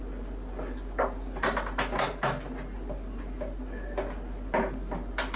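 Irregular clicks and knocks, about eight, from a hand tool working the bolts around the rim of a plastic washing machine tub as they are given a final tighten.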